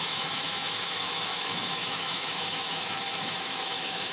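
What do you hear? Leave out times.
Angle grinder converted into a small chainsaw, running at speed as its chain cuts through a wooden board: a loud, steady power-tool whine.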